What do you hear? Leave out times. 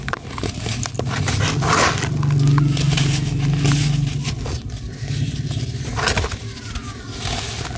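Hands squeezing and crumbling dry, powdery clods in a plastic basin: gritty crunching and crackling as the lumps break, with powder sifting through the fingers and a few sharper cracks. A low steady hum runs underneath.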